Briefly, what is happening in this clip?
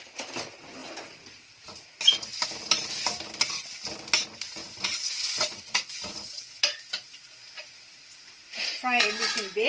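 Chopped onion and spring onion sizzling in oil in a stainless steel pan.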